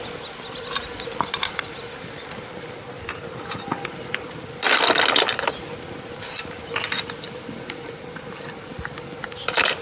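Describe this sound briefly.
Metal tongs clinking and scraping against a wire grill rack and snail shells, in short scattered bursts of clatter, over a faint steady hum.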